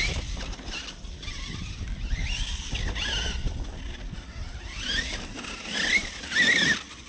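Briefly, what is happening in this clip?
Losi LMT Grave Digger 1/10 RC monster truck's electric motor whining, rising and falling in pitch with several throttle bursts, over the low rumble of the truck running on rough ground.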